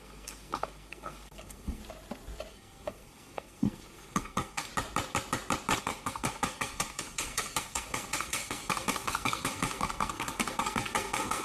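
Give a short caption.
A hand whisk beating a mixture in a bowl, clicking against the side in quick, even strokes. A few scattered clicks come first.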